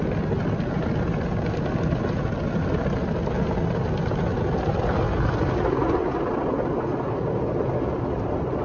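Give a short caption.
Automatic car wash machine working over the car, heard from inside the cabin: a steady low hum under a rushing noise that grows.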